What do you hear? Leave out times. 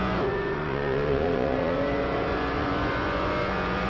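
Mercedes-AMG GT3 race car's 6.2-litre V8 heard onboard at racing speed.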